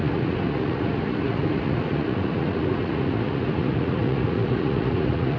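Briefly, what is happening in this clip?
Automatic car wash's air dryer blowers running with a loud, steady rush of air and an even low hum, heard from inside the car.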